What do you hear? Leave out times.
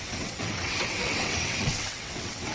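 Six-cavity PET stretch blow moulding machine running in production.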